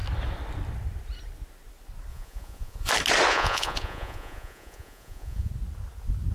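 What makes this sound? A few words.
revolver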